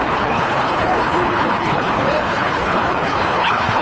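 Outdoor field ambience: a steady, wind-like noise bed with distant voices and short high calls that rise and fall in pitch, and one louder call about three and a half seconds in.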